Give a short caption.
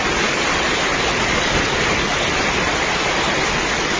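Steady noise of a torrential, wind-driven downpour in a severe storm, even throughout with no separate impacts standing out.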